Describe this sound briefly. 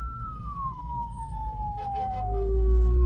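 Ambulance siren heard from inside the van, sweeping down in one long slow falling tone.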